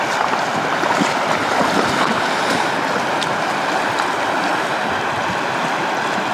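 River water rushing steadily past, an even noise of flowing current, with one brief click about two seconds in.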